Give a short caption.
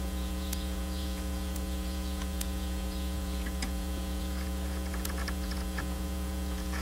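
Steady low electrical mains hum, with a few faint scattered clicks from hands working a screen frame and its clamps.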